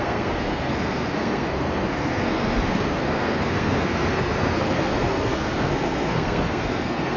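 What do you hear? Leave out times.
Rough sea surf breaking and washing over a rocky shore below.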